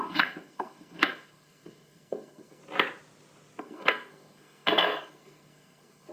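Kitchen knife cutting peeled potatoes and knocking against the countertop: a string of separate sharp knocks and clicks, with a longer clatter about four and a half seconds in.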